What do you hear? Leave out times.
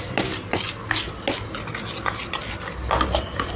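Metal teaspoon stirring a thick, sticky mix of dish soap and baking soda in a plastic container, scraping and clicking against the sides in quick irregular strokes.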